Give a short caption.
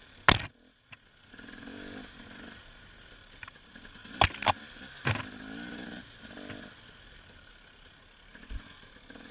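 Enduro dirt bike engine revving up and down again and again as it is ridden over the track, broken by a series of sharp loud knocks and clatter.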